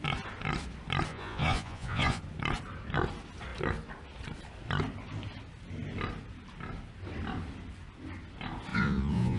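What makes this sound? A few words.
pig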